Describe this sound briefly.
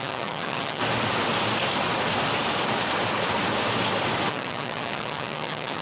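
Heavy rain pouring steadily onto broad leaves, plant pots and a puddled concrete path: an even hiss of rain with a couple of single louder drops.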